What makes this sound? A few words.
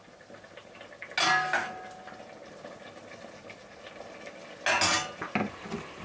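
pots and jars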